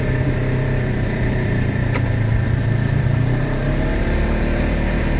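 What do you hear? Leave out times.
2016 Polaris RZR XP 1000 side-by-side's twin-cylinder engine running under way on a dirt trail, its pitch rising and falling as the throttle is worked.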